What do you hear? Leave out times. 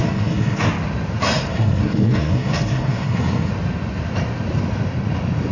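Freight train's covered hopper cars rolling past: a steady low rumble of steel wheels on rail.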